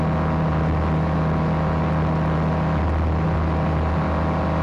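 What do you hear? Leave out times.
Light aircraft's Rotax 912 engine and propeller, heard from inside the cockpit. The engine first runs on the ground with a rough rumble.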